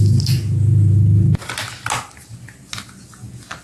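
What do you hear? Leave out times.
Hands handling Velcro-joined plastic toy fruit and vegetables.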